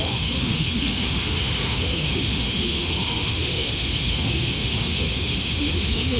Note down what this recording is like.
Cicadas singing and people playing ground golf in Hatonomori Park on a host summer day.